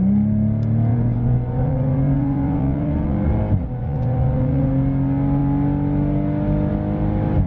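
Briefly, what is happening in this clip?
Toyota A90 Supra running a cat-back exhaust over a catless downpipe, accelerating through the gears: the exhaust note climbs in pitch and drops sharply at each of about five upshifts.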